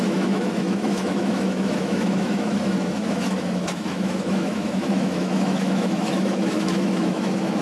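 Laden truck's diesel engine running steadily under way, a constant low drone with a few short knocks or rattles over it.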